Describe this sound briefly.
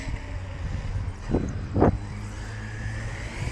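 Traxxas Sledge RC truggy driving on concrete.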